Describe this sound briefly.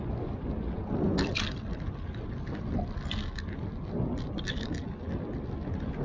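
Wind rumbling on an action camera's microphone.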